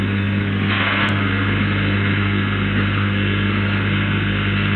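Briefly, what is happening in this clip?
Steady electrical mains hum with hiss from the nest-box camera's audio.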